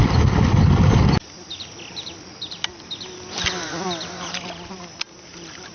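Wind buffeting the microphone as a loud low rumble, cut off abruptly about a second in. After that a quiet riverbank with a few faint bird chirps and a brief buzz in the middle.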